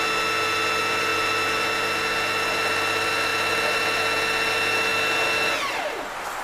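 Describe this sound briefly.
Singer FM 2250 electric sewing machine's motor running fast on the foot pedal to wind a bobbin.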